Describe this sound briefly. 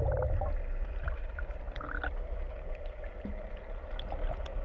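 Underwater sound from a camera held below the sea surface: muffled gurgling and water rushing past the housing over a steady low rumble and a steady hum.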